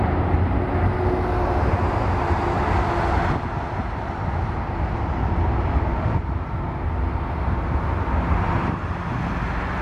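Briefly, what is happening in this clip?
Boeing 767-300's twin turbofan engines spooling up to take-off thrust.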